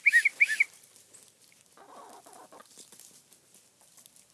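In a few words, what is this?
whistle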